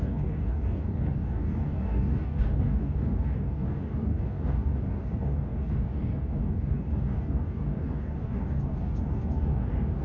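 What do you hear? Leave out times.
Blackpool Balloon double-deck tram 700 running along its track, a steady low rumble of motors and wheels on rails heard from inside the front of the car.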